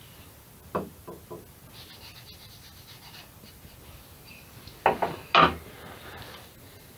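Wooden moulding plane handled on a wooden workbench: a few light knocks about half a second in, faint rubbing, then two sharp wooden knocks near the end, the second the loudest, as the plane is set down on the bench.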